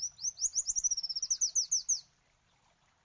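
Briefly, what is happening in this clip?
Kolibri wulung sunbird singing.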